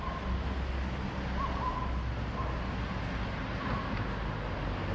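City street traffic noise: a steady low rumble of passing vehicles, with a few short, hoot-like notes about a second apart over it.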